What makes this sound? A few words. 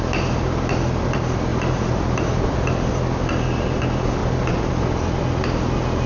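ticking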